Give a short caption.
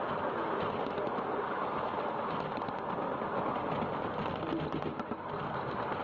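A 7.5-inch gauge ride-on train running along its track, heard from aboard as a steady rumble and rattle.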